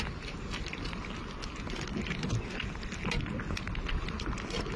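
Cats chewing and eating meat chunks from a metal dish up close, an irregular run of wet smacks and sharp clicks, a few of them louder.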